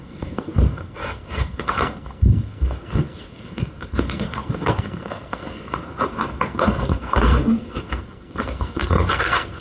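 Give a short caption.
Scissors scraping and snipping at toy car packaging, with irregular scratchy clicks, rustling and a few louder knocks as the package is worked open and handled.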